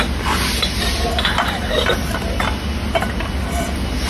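A steady low mechanical rumble with irregular light clicks and knocks over it, the sharpest about two seconds in.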